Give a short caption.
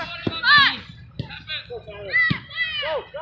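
Several high-pitched voices shouting short calls across a soccer pitch, with a few sharp knocks in between.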